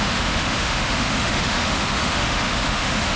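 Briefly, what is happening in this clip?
Waterfall rushing steadily: a constant, unbroken noise of falling water.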